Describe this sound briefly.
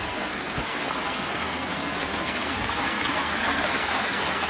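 A small woodland creek rushing over rocks.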